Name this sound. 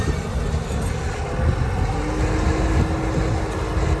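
tractor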